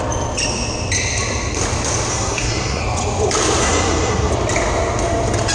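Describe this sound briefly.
Badminton rackets striking shuttlecocks on several courts at once: sharp cracks and pings at irregular intervals.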